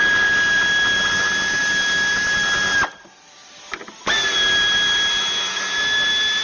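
Power drill-driver backing out the tail lamp's mounting bolts: a steady, high motor whine in two runs of about three seconds each, with a pause of about a second between them.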